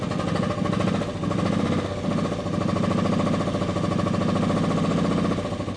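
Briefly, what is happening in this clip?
A 1976 BMW R90/6's freshly rebuilt 898 cc air-cooled flat-twin (boxer) engine running, its level rising and falling repeatedly as the engine speed changes.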